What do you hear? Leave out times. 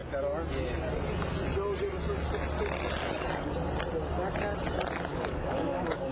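Indistinct, overlapping voices that cannot be made out, over a steady low hum.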